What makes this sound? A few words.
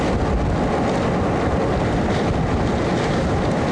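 wind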